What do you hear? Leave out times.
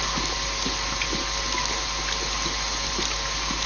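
Night-time outdoor ambience: a steady hiss over a low steady hum.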